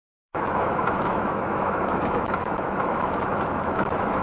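Silence, then about half a second in, steady engine and road noise inside a moving truck's cab starts abruptly, with tyres running on a wet road and a low engine hum underneath.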